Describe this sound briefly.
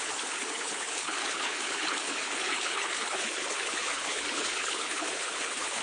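Shallow mountain stream running and splashing over rocks, a steady rushing trickle.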